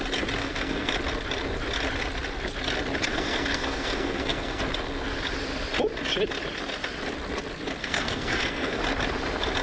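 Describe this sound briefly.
Mountain bike ridden along a dirt trail: a steady rush of wind over a helmet chin-mounted action camera, mixed with continuous tyre and drivetrain rattle.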